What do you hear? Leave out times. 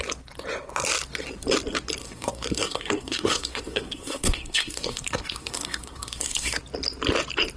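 Close-miked chewing of homemade pizza: irregular crunching bites and wet mouth sounds.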